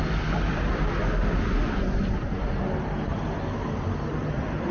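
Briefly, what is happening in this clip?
Road traffic passing steadily, car engines and tyres on asphalt.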